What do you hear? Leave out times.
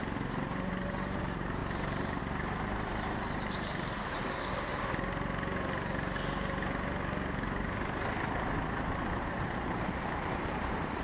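Go-kart engine running hard as the kart laps the track, heard loud and close from a camera mounted on the kart, its note rising and falling a little with throttle.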